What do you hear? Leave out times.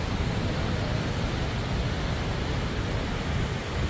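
Niagara Falls' roar of falling water: a loud, steady rush, with wind buffeting the microphone.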